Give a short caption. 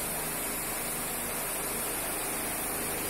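Single-engine turbine helicopter running on the ground with its main rotor turning before takeoff.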